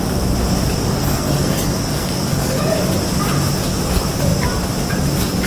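Steady, high-pitched insect chorus of crickets, with a few faint short chirps and light clicks over a low hum.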